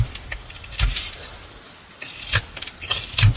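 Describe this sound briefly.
Mora 122 carving knife slicing shavings off a basswood block.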